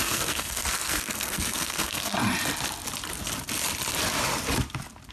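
Plastic bubble mailer crinkling and rustling as it is handled and pulled open; the crinkling stops suddenly about four and a half seconds in.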